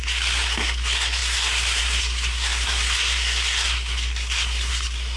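Clear plastic wrapping crinkling and rustling continuously as it is pulled off a new fishing rod, over a steady low hum.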